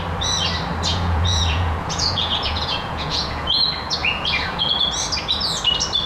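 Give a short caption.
Small songbirds chirping and singing in quick bursts of short, high notes, with brief lulls between the bursts.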